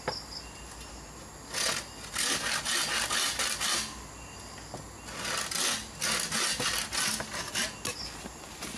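Bow saw cutting through a bamboo pole: two bursts of quick back-and-forth rasping strokes, each lasting about two seconds, with short pauses between them.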